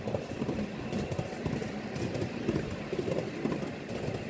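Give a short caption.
Miniature railway train running along its track, heard from an open passenger car: a steady rumble with continual rattling and clicking of the wheels on the rails.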